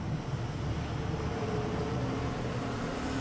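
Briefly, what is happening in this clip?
Jet engines of a widebody twin-jet airliner flying away: a loud low rumble with whining tones over it, slowly fading.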